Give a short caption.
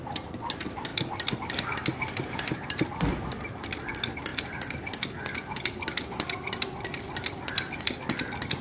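Skipping rope in use.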